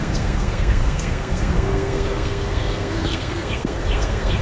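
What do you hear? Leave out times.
Wind buffeting the microphone in a low rumble, while a small bird sings runs of quick, high, down-slurred chirps over it.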